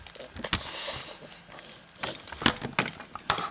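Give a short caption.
Close handling noise on a desk: a string of sharp knocks and clicks.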